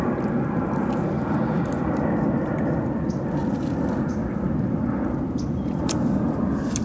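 Steady rumble of distant engine noise with no speech, fairly even throughout and swelling slightly near the end, with a few faint clicks in the second half.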